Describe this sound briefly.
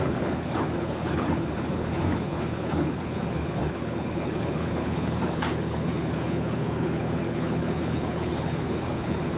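Commercial prep table's refrigeration condensing unit running steadily (hermetic compressor and condenser fan), a constant mechanical hum with a few light clicks, as the system runs on a fresh refrigerant charge.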